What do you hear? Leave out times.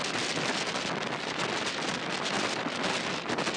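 Wind rushing over a phone microphone held out of a moving train's window, with the train's running noise underneath, loud and steady with small gusts.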